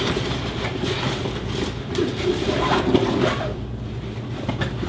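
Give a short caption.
Room tone: a steady low hum with faint scattered clicks and rustles.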